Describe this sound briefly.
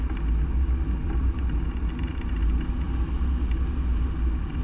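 Wind rushing over the microphone of a wing-mounted camera on a hang glider in flight: a steady, deep rumble with buffeting.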